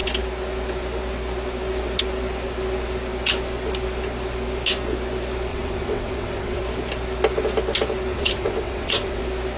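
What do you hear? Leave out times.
Light clicks and metallic taps from the changer mechanism of a vintage Admiral suitcase record player as its gear, cam and spindle parts are moved by hand.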